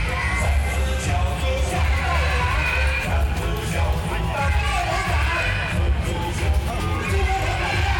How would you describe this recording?
Ketagalan Boulevard, Occasions on Election-related Activities, Rode NT4+Zoom H4n